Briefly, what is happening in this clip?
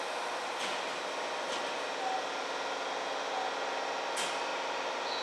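Steady hum of a Nagoya Municipal Subway 2000 series train standing at an underground platform, its equipment and ventilation running, with a few faint clicks.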